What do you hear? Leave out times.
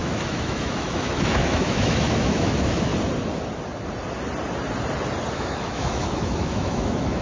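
Sea surf on a sandy beach: waves breaking and washing up the shore.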